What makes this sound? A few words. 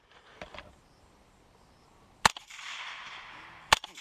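rifle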